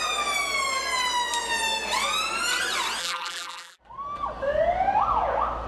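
Fire service van siren: a long, slowly falling wail, then a fast up-and-down yelp. It breaks off abruptly a little past halfway, then comes back with sweeping wails.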